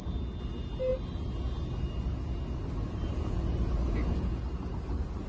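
Steady low rumble of the Hyundai Verna's 1.6 CRDi four-cylinder turbo-diesel and road noise while driving, heard inside the car.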